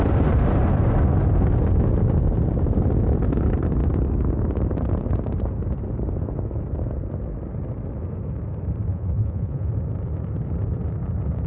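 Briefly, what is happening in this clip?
Saturn V rocket's five F-1 first-stage engines at launch.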